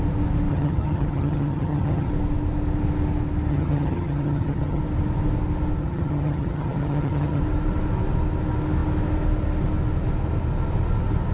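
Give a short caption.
Heavy dump truck driving steadily on the highway, heard from inside the cab: a constant low engine and road rumble with a steady humming tone.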